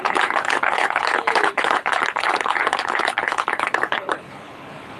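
A small group of people clapping by hand, the applause dying away about four seconds in.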